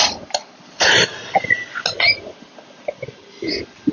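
A man's breath and mouth sounds while tasting beer: two short, cough-like noisy bursts about a second apart, then faint lip smacks and mouth clicks.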